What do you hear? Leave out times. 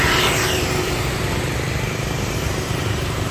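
Street traffic, mostly motorbikes and cars, running steadily past.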